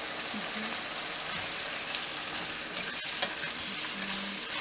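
Pork, onion and chili frying with a steady sizzle in a non-stick pot. A wooden spatula stirs them, scraping and clicking lightly against the pan now and then.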